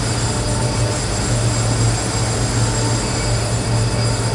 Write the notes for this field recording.
Here the sound as the mash tun is getting heated. Heinerscheid, Cornelyshaff, Brauerei, Erhitzen der Maische, Hier das Geräusch, wenn der Maischebottich erhitzt wird. Heinerscheid, Cornelyshaff, chauffage de la matière, On entend maintenant le bruit de la cuve-matière qui chauffe.